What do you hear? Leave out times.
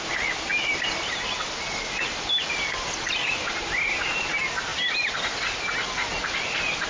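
Small songbirds chirping and twittering, many short calls from several birds, faint.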